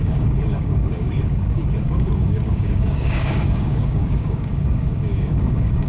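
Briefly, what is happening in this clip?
Car cabin noise while driving downhill: a steady low rumble of engine and tyres on the road.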